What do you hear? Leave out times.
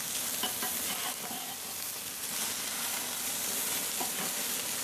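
Burger patties sizzling on a charcoal Weber kettle grill over the open coals, with fat dripping onto the fire and flaring up. It is a steady sizzle with frequent crackles and pops.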